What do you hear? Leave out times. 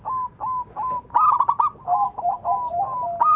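Zebra dove (perkutut) cooing.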